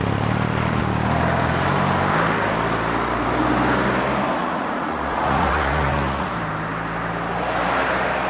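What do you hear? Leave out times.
Car engines and road traffic.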